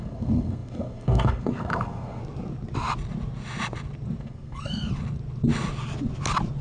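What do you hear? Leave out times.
Kittens close to the microphone.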